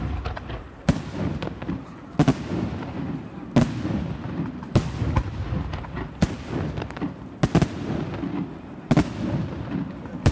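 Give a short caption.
Aerial firework shells bursting overhead in quick succession.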